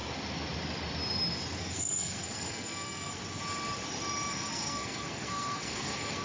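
Heavy rescue fire truck's engine running, then from about three seconds in its reversing alarm starts beeping steadily as the truck backs up.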